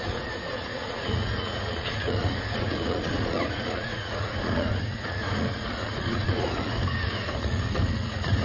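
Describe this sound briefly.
A 6-inch cordless mini chainsaw that runs on Makita-compatible batteries, cutting into a dry wooden post with the chain biting and throwing chips.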